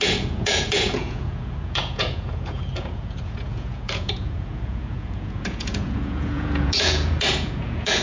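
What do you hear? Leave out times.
Torque wrench clicking and knocking on the rear brake caliper bolts of a Harley-Davidson touring bike as they are tightened to 43 to 48 foot-pounds.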